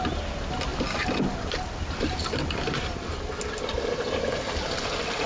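Scattered light knocks and clicks of dry firewood sticks being fed into a clay wood-burning stove (chulha), over a faint steady hiss.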